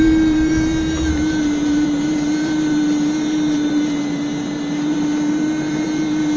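Steady electric buzzing hum from the Ugly Box coin cleaner's handheld sonic wand, one buzzing note with higher overtones. Its pitch drops a little about a second in.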